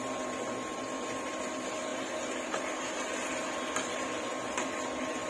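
A steady hiss with a faint hum while tofu cooks in a wok, with a few light clicks of a spatula against the wok about two and a half, three and a half and four and a half seconds in.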